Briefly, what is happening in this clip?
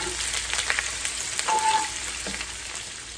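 A knife chop on a wooden cutting board.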